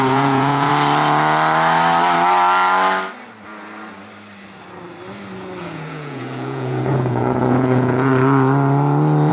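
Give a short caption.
Lada 2105 rally car's engine revving hard, its pitch climbing and falling through gear changes and corners. The sound breaks off and restarts a few times.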